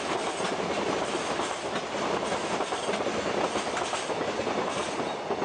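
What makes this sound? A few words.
freight train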